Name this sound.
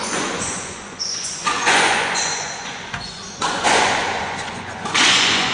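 squash rally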